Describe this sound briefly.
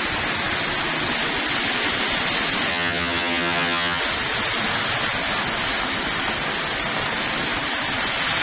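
Model trains running on a layout: a steady rushing noise of wheels rolling on the rails.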